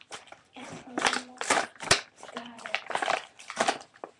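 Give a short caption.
Plastic toy packaging being handled and pulled apart.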